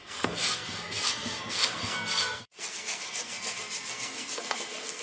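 A frame saw rasping back and forth through a thick block of hardwood. There is a brief break about two and a half seconds in, then quicker, shorter strokes.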